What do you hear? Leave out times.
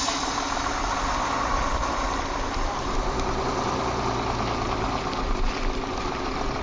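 Diesel bus idling steadily.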